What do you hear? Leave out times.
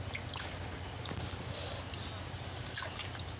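Steady high-pitched drone of forest insects, with a few faint clicks and splashes as a gold pan is swirled in shallow muddy water.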